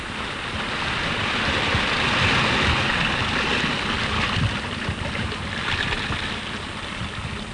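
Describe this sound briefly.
Surf breaking on a sandy beach.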